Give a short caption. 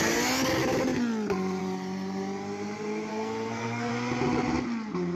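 Honda K-series four-cylinder drag cars at full revs.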